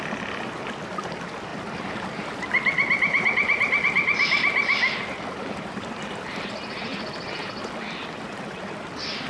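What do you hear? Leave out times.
Birds chirping and calling over a steady rush of running water.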